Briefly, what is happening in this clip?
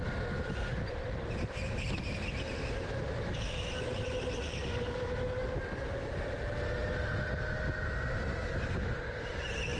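Electric go-kart running at race speed, heard from an onboard camera: the electric motor's whine rising and falling with speed over a heavy rumble of road and wind noise.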